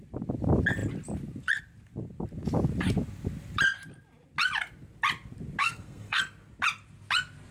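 Young dog barking at a foot waved in its face: a couple of yaps over lower rough noise at first, then a quick string of about ten sharp, high yaps, roughly two a second.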